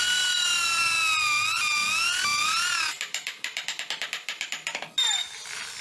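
An electric drill boring into a block of wood: the motor whines loudly, its pitch sagging and wavering under load. About halfway through this gives way to rapid even clicking, about ten a second, then a sharp click and a brief falling whine as the motor winds down.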